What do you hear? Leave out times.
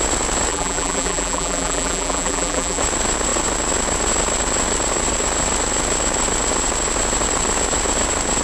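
Steady radio hiss with a constant thin high whine, unchanging throughout: the audio channel of the analog 1.2 GHz FPV video link carrying static rather than motor or propeller sound.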